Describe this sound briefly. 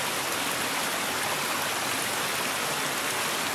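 Mountain valley stream rushing steadily.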